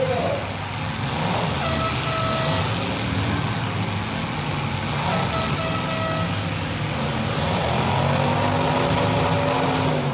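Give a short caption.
Demolition derby cars' engines running in the arena, a loud steady low rumble.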